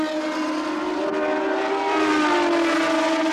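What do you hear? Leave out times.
1970s Formula One race cars passing at high revs on a wet circuit. Several engine notes overlap and slide in pitch as the cars go by.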